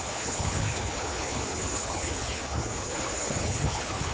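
Insects chirring steadily in the background: a faint, high-pitched, continuous drone.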